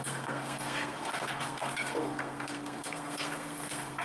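Cables being pulled and handled, their plastic plugs and connectors clicking and knocking against the desk and each other in quick irregular clicks. A steady low hum runs underneath.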